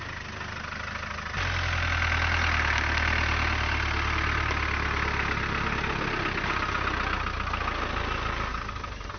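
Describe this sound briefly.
Land Rover Discovery's 200Tdi 2.5-litre four-cylinder turbodiesel running at low speed with a diesel clatter as the vehicle crawls past.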